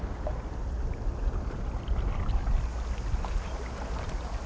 瑞芳區南雅奇岩, New Taipei City - In the rocky coast
In the rocky coast, Sound wave
Sony PCM D50
Ruifang District, 北部濱海公路